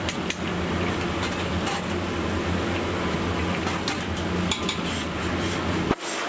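Oil sizzling and bubbling in a large iron kadai as dough balls deep-fry, with frequent sharp metallic clinks of a ladle against the pan over a steady low hum. The low hum drops out suddenly about five and a half seconds in.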